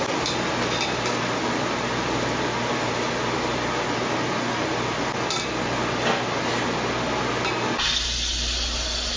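Steady hiss of shallots frying in oil in a stainless saucepan, with a few light metallic clicks of a utensil against the pan. About seven and a half seconds in, the sound switches abruptly to a higher hiss over a low hum from a countertop appliance heating.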